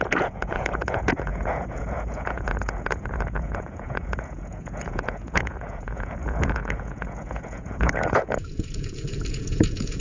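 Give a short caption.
Water sloshing and gurgling close to the microphone, with loud splashes now and then, as from a diver moving in the sea.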